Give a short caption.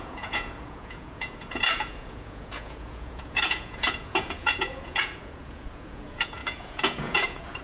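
Irregular metal clinks and clicks of a socket wrench on a long steel bar working a tractor's rear-wheel nuts, loosening nuts that were tightened very hard.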